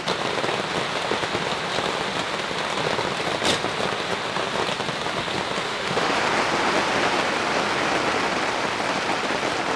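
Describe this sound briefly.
Heavy rain falling steadily, with sharp metallic clicks and clatters from a folding steel camp table with a mesh-top panel being unfolded and its legs locked.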